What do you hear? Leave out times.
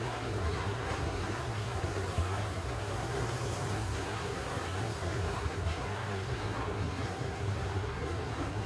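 Long freight train of flat wagons loaded with steel coils rolling past at close range: a steady, unbroken run of steel wheels on rails.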